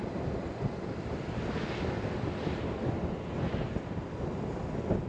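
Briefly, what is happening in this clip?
Heavy wind rushing and buffeting over the microphone on a moving BMW R 1150 RS motorcycle.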